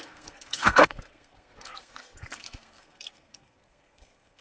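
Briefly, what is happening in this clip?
Zipline harness gear being handled: light metallic clinks of carabiners and the trolley.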